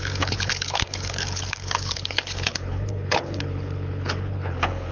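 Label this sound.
firewood processor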